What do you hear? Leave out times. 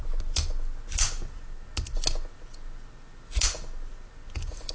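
Benchmade Griptilian folding knife, now with aluminum scales, being opened and closed over and over.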